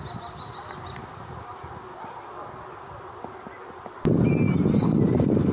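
Begging call of a long-eared owl chick played back through a phone speaker: one squeaky call that slides downward, about three-quarters of the way through. It comes in over a sudden rise of low background rumble, and a faint thin high whine sits near the start.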